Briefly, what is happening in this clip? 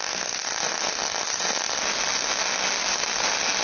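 Wire-feed welder's arc crackling steadily as it lays a bead on steel tube.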